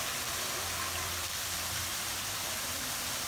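Public fountain's water pouring and splashing into its stone basin: a steady rush of water.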